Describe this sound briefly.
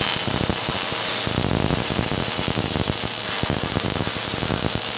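MIG welding arc from an OTC MIG welder, crackling steadily as the wire feeds into the weld pool.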